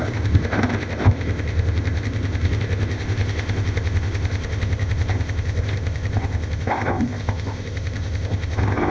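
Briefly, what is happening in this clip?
Matador ME220 crawler excavator's diesel engine running steadily under working load as it digs and dumps soil, with several short knocks and clanks scattered through.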